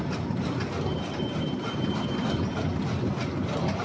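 Die-cutting machine in production running with a steady mechanical clatter and a regular stroke beat of about three a second, along with the conveyor carrying the cut paper blanks away. A thin high whine comes in for a second or two in the middle.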